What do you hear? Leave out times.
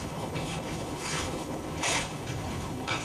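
Kitchenware being handled at the counter by the hob.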